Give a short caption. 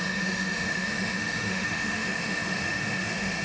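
CNC router spindle running steadily as its small bit carves into a wooden board: a steady whine, with the noise of the bit cutting the wood.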